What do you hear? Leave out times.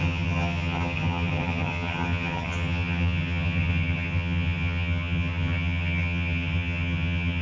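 Thin lake ice grinding and ringing as it shifts and rubs after a speedboat has broken a channel through it, a high-pitched jangling din.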